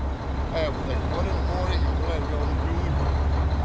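Dump truck's diesel engine idling, a steady low rumble, with faint talk over it.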